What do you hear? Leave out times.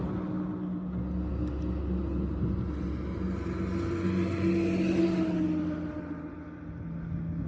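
A motor vehicle's engine running steadily nearby, with several vehicles passing by on the road, each swelling and fading.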